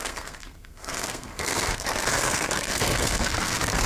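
A thin clear plastic bag crinkling as it is handled and pulled open. It is faint at first and gets louder from about a second in.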